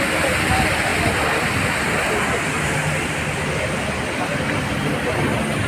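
Steady rushing of fast mountain water, an even roar with no breaks, with faint voices of people mixed in.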